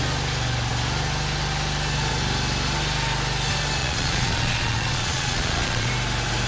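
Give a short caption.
Small gasoline engine of a Hud-Son Oscar 336 portable sawmill running steadily. The owner says the engine is running poorly.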